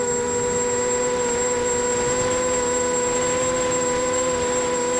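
QAV280 quadcopter's brushless motors and propellers whining at a steady pitch, heard loud and close from the camera on its frame, with a thin high tone above; the pitch dips slightly at the very end.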